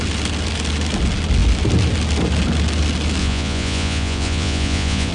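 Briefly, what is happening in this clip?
Rain falling on a car's roof and windscreen, heard from inside the cabin, over a steady low hum of the engine and road.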